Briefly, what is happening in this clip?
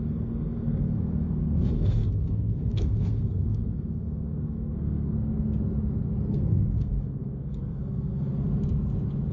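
A road vehicle driving along, heard as a steady low engine hum with road rumble, its engine note swelling and easing slowly.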